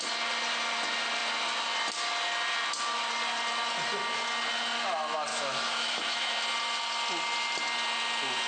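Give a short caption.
Popcorn vending machine running mid-cycle: a steady, unchanging motor and fan hum, with a strong low tone under a whine of many higher tones.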